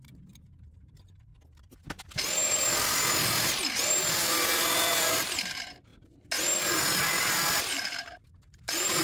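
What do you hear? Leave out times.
Small corded angle grinder with a cut-off disc cutting slits into the sheet-steel brake dust shield behind a car's rear rotor.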